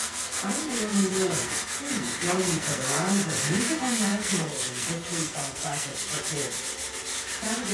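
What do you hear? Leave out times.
Hand sanding with 180-grit sandpaper on a curved wooden case side: continuous back-and-forth rubbing strokes, with two short pauses.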